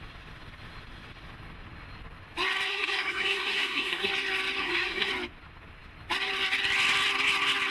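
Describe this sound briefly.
Union Pacific 844's steam locomotive whistle, a chord of several notes, sounding the grade-crossing signal: two long blasts, a short one and a final long blast. A steady low rumble from the passing locomotive runs underneath before and after.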